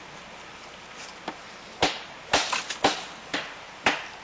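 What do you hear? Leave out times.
Wood being chopped.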